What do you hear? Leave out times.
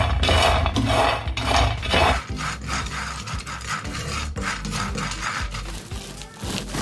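Almonds being stirred in a metal pan with a wooden spatula.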